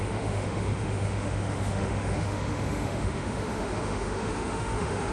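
Steady indoor shopping-mall ambience: a dense, even wash of noise with a low hum underneath and no distinct events.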